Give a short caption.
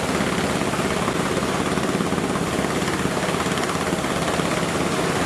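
Sikorsky S-92 helicopter hovering close overhead: a steady, loud rotor beat over the whine of its twin turboshaft engines.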